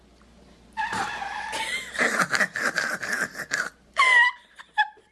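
Laughter, choppy and breathy, starting about a second in and running for about three seconds. A few short, higher laughs from a young girl follow near the end.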